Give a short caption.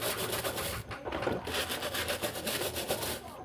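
Brush scrubbing a metal wire fan guard in quick circular strokes.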